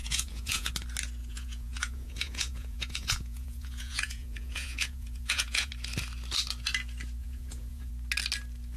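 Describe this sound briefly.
A Springfield Armory 1911 pistol fitted with a weapon light being handled unloaded: scattered small metallic clicks and rattles.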